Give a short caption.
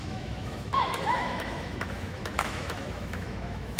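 Sounds from a badminton court.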